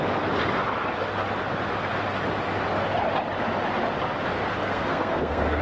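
Loud, steady din of heavy demolition machinery breaking up a building, a rough noise without a clear pitch; near the end a lower, steady engine hum comes in.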